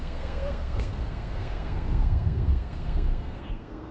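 Motorboat running on the water, with wind buffeting the microphone as a heavy low rumble. About three and a half seconds in the wind noise drops away, leaving a quieter steady engine hum.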